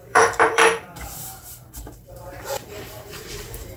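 A glass jar set down on a stone countertop with two sharp, ringing clinks close together, then softer knocks and clatter as a serving plate is laid on a wooden board.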